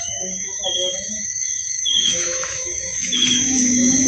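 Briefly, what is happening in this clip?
Night insects: a steady high-pitched cricket trill throughout.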